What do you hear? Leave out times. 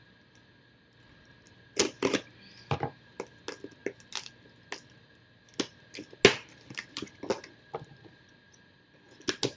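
Cardboard box and packaging being handled: irregular rustles, taps and knocks as items are moved about and lifted out of the box.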